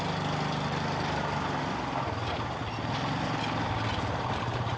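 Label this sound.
utility vehicle engine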